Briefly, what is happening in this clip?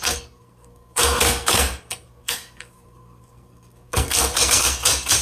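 Smith Corona Coronet Automatic electric typewriter being typed on.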